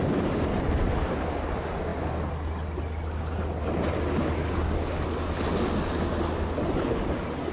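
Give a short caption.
Sea waves surging and breaking against the rocks of a jetty, a steady wash of surf, with wind buffeting the microphone underneath.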